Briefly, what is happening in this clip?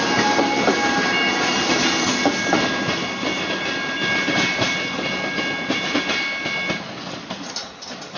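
Comeng electric train passing over a level crossing. A rising motor whine comes as it gathers speed.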